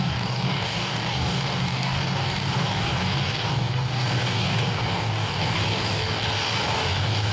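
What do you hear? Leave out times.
Several eight-cylinder demolition derby car engines revving hard at once, a loud, continuous din that rises and falls in pitch as the cars push against each other.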